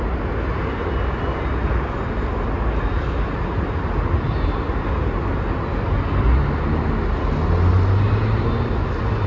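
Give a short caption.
City road traffic.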